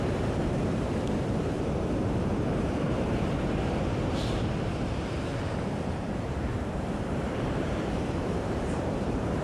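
Ocean surf washing onto a sandy beach in a steady roar of waves, with wind rumbling on the microphone.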